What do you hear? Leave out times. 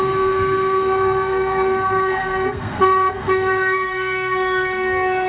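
Horns of a passing convoy of trucks and vans held in long, overlapping blasts over engine noise.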